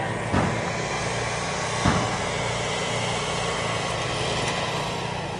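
Diesel engine of railway track-laying machinery running steadily, its pitch and level easing down a little near the end.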